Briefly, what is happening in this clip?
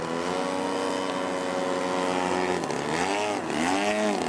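Engines and propellers of several large radio-controlled aerobatic planes hovering together. Their pitches overlap and keep rising and falling as the throttles are worked to hold each plane nose-up in the hover.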